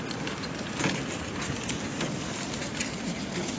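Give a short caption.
Steady background hiss and hum of an open street, with a few sharp clicks and knocks.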